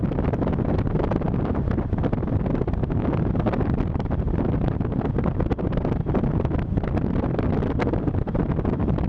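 Wind buffeting the microphone of a camera mounted on the outside of a moving car, in constant irregular gusts, over the low noise of the car's tyres and engine at road speed.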